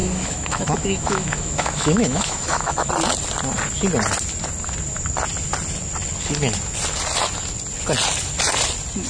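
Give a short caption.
Footsteps crunching over dry leaf litter, twigs and gravel on a forest floor, in a slow, uneven walk.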